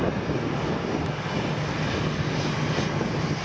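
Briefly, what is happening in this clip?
Airliner jet engines at takeoff power as an Airbus A330 accelerates down the runway.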